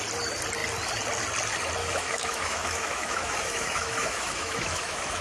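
Shallow river running over a bed of pebbles and stones: a steady trickle of flowing water.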